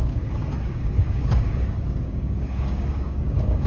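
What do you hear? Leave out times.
Low, steady rumble of a car driving slowly along a street, heard from inside the cabin, with a few light clicks.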